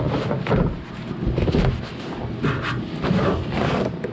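Irregular knocks, clicks and rustling from hard parts and a bag being handled.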